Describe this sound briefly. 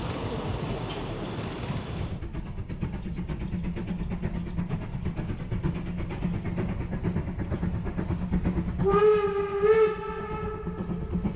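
750 mm narrow-gauge steam locomotive 99 1734, built in 1929 by the Sächsische Maschinenfabrik, approaching with its running sound growing louder.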